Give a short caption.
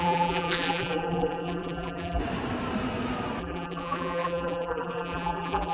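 Alstom X'trapolis electric train running past the platform, its traction motors whining in several tones that fall steadily in pitch as it slows, over the rumble of the wheels.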